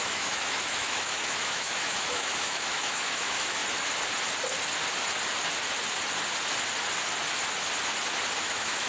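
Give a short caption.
Steady rain-like hiss.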